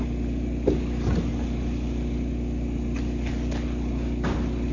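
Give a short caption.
Hammer blows on a wooden stud frame.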